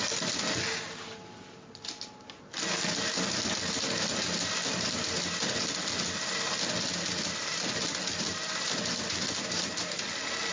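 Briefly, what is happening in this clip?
Marchant 8CMR electromechanical calculator with its covers off, working through a division. A few clicks and a short burst of clatter come first.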